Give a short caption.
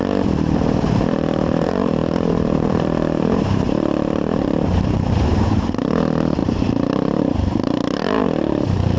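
Quad ATV engine running under varying throttle, revving up and falling back again and again, with a few sharp knocks and rattles from the machine over the bumps.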